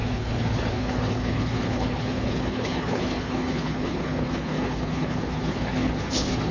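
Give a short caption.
A vehicle's engine drone and road noise inside the cab while driving at highway speed, steady throughout.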